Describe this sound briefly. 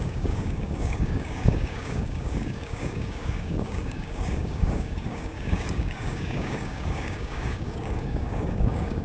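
Wind buffeting the microphone of a mountain bike being ridden, with the rumble of tyres on the trail and frequent small rattles and knocks from the bike.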